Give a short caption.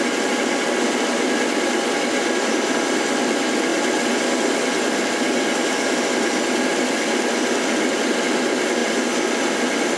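Motors of a rose engine lathe running steadily through a shallow ornamental cut: an even whine of many steady tones over a hiss.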